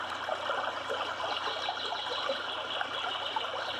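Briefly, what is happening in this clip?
River water flowing and trickling steadily, a continuous even rush.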